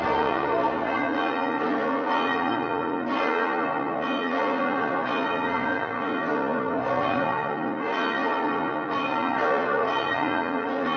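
Church bells pealing: several bells struck in irregular succession, their tones ringing on and overlapping.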